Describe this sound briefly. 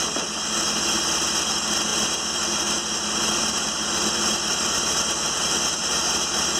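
Timberking 2000 bandsaw mill's engine running steadily, with no cut being made.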